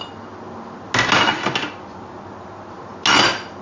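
Kitchen handling noise as grated apple is scraped with a silicone spatula out of a small glass bowl into a glass mixing bowl: a scraping burst about a second in, then a sharper, louder knock near the end.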